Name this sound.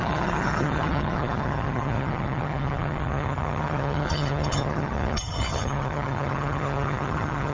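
tractor engine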